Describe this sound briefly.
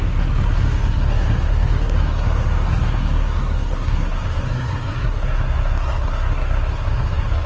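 Mahindra compact tractor's diesel engine running steadily while it works a log grapple.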